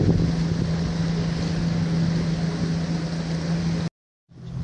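A boat engine running at a steady pitch, with water and wind noise over it, heard from aboard a motorised rabelo boat. About three and a half seconds in, the sound cuts out to silence for a moment, then the engine hum returns.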